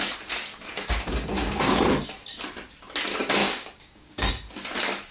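Crinkly plastic coffee-bean bag rustling as it is picked up and handled, in irregular bursts with a few soft thuds, over a faint steady hum.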